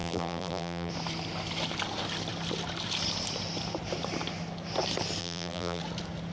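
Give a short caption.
A dog wading in shallow river water among rocks: splashing and sloshing, with a few sharp knocks of stones or paws on rock, over a steady low hum.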